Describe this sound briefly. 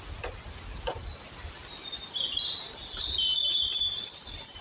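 Woodland songbirds chirping.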